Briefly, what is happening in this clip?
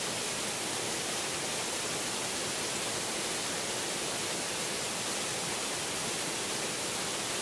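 A small waterfall, several streams of water pouring over a low stone weir into a churning pool: a steady, even rush of falling water with no change.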